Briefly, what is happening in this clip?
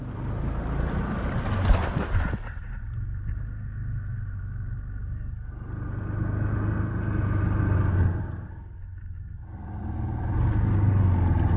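ATV engine running while the quad wades through deep creek water.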